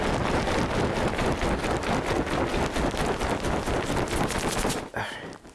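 Plastic bag of homemade ice cream mix wrapped in flannel shirts being shaken hard and fast: a dense, rapid rustling and rattling that stops about five seconds in.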